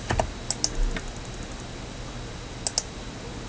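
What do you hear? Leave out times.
Irregular clicks of a computer keyboard and mouse, scattered a few at a time, over a steady background hiss and low hum.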